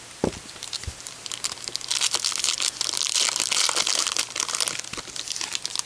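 Wrapper of a hockey trading card pack being torn open and crinkled by hand: a dense crackle lasting about four seconds, loudest in the middle. Two soft knocks come before it.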